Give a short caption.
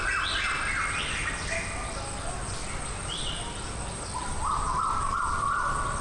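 Several birds singing and calling.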